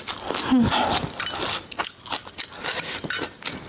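Close-miked chewing: wet mouth clicks and smacks of a person eating raw lettuce and rice vermicelli, with a brief low hum about three-quarters of a second in.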